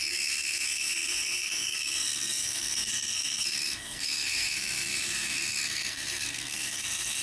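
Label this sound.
scroll saw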